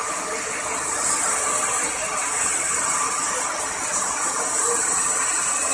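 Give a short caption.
Abhijat Turboturn 20+ CNC lathe running with a small brass part in its spindle.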